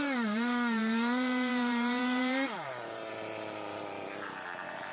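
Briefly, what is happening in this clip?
Chainsaw running at high revs as it cuts into a log, its pitch dipping and wavering under the load of the cut.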